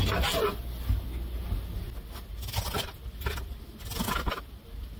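Kitchen knife cutting through honeybell oranges on a wooden cutting board: a cluster of scrapes and taps at the start, then a few scattered knocks as the blade meets the board.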